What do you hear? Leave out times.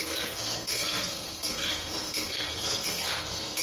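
Tilauri (sun-dried lentil badi) being stirred and scraped around in a kadhai, metal on metal, with frequent clinks.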